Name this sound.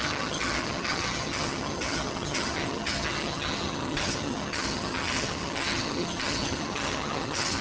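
footsteps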